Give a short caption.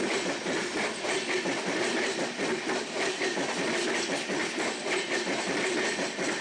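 Maitree Express passenger train passing close alongside.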